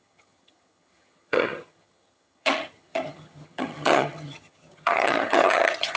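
Metal spoon knocking and scraping against the inside of a pressure cooker pot while stirring boiling water with onions, garlic and tomato: a few separate knocks, then a quicker run of knocks in the last two seconds.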